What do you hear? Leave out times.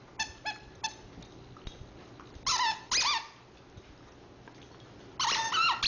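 Squeaker in a plush duck toy squeaking in irregular bursts as a dog chews on it.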